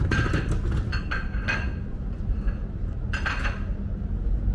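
Several light clinks of dishes and cutlery over a steady low rumble.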